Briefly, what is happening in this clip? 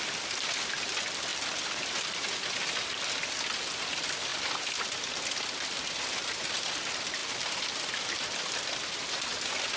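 Water drops pattering steadily on wet surfaces: a dense, even patter of many small drips over a soft hiss, with no pause or change.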